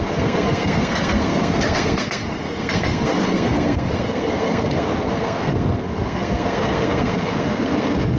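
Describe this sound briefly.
Andaman Express passenger train running along the track: a steady loud rumble and rush of the coaches, with wheels clicking over rail joints now and then.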